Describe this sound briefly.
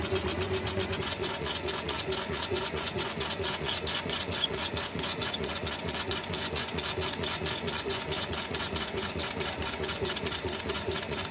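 40 W laser engraving machine raster-engraving a design into a wooden plank: its head motors whir in rapid back-and-forth passes over a steady machine hum.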